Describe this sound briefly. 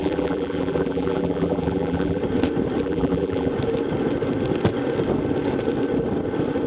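Steady rush of wind and tyre noise from a road bicycle at about 20 mph, picked up by an action camera on the handlebars. A few faint ticks from bumps in the road are scattered through it.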